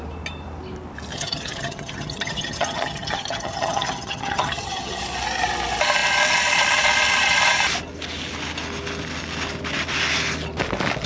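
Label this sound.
water pouring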